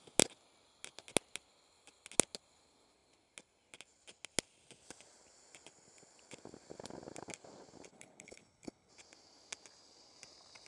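Toy-truck novelty firework burning: a scatter of sharp pops and cracks over the first few seconds, then a steady hiss as it shoots out a spray of red fire and sparks, fullest around seven seconds in.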